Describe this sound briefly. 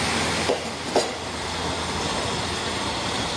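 KiHa 40 diesel railcar pulling away from the platform.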